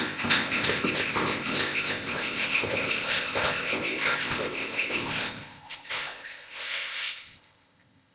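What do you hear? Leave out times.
Hand rasp scraping back and forth across the edge of a piece of olive wood, a fast series of rough strokes in runs broken by brief pauses.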